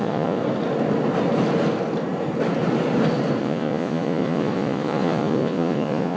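R42 subway train running through a tunnel, heard from inside the front car: a steady, loud noise of wheels on rail with occasional clicks from the track.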